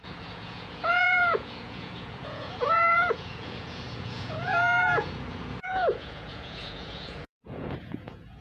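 Domestic cat meowing four times, each call about half a second long and dropping in pitch at its end, the last one shorter.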